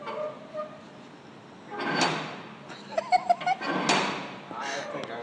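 Ring door knocker on a heavy metal door, rapped in a quick run of sharp clanks about halfway through, with hushed voices and laughter around it.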